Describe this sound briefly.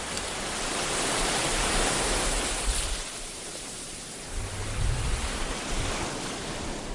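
Surf and wind.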